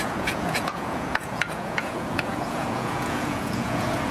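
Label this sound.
mortar and spoon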